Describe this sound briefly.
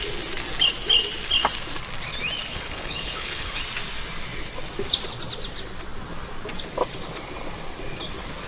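Small birds chirping in short runs of quick repeated notes over a steady hiss, with a couple of faint ticks.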